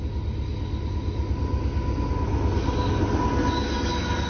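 A CSX diesel freight locomotive approaching and passing close by: a deep engine rumble that grows louder, with a steady high tone running over it. It is loudest a little past halfway through, as the locomotive reaches the microphone.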